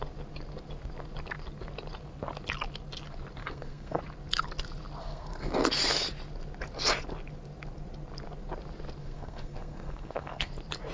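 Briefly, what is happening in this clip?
Close-miked biting and chewing of braised beef tendon: a dense run of short mouth clicks and smacks, with a few longer, louder sounds.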